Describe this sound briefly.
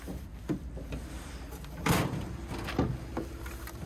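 Things being handled and set down in a truck bed: a series of sharp knocks and thumps.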